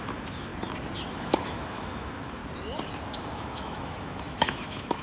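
Sharp hits of a racket on a ball or shuttlecock in a doubles rally: one about a second in and two close together near the end, over steady hall noise, with short high squeaks.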